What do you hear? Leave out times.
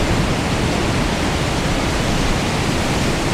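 Ocean surf and wind: a steady, even wash of noise with no single wave standing out.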